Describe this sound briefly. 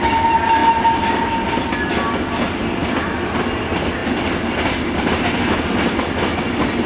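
Locomotive-hauled train of passenger coaches rolling over the station tracks and points, its wheels clattering steadily over rail joints.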